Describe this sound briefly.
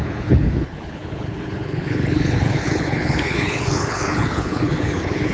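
Street traffic: motor vehicles running and passing.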